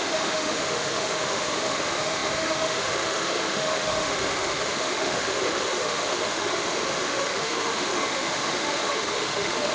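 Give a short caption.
Handheld hair dryer blowing steadily as a stylist dries freshly cut hair.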